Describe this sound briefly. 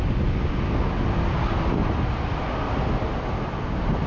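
Car on the move: steady road rumble with wind buffeting the microphone.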